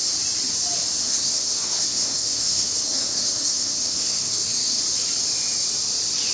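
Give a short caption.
A steady, high-pitched insect chorus drones without a break, with a few faint short chirps over it.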